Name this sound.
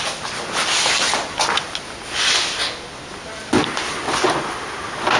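footsteps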